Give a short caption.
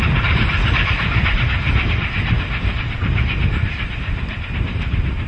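Steam-hauled passenger train rolling past and away: carriage wheels clicking over the rails with steam hissing from the locomotives, the whole sound slowly fading as the train recedes.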